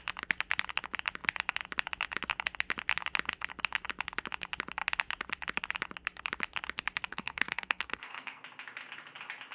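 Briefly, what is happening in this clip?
TKD Cycle 8 TKL mechanical keyboard being typed on, with stock Epomaker Jade Blossom switches on a polycarbonate plate, bean gaskets, and PE, plate and case foams installed. A few single keystrokes come first.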